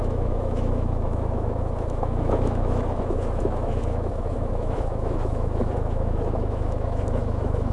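Benelli TRK 502's parallel-twin engine running steadily under way on a rough gravel track, heard from the rider's seat.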